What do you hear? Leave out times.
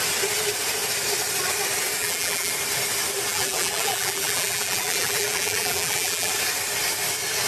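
CNC plasma cutter's arc cutting through metal plate: a steady, loud hiss with a constant tone running through it.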